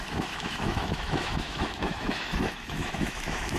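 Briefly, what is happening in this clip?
Small geyser erupting from a shallow pool.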